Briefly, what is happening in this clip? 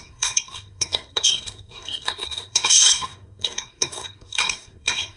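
Metal spoon scraping and tapping icing sugar out of a metal bowl.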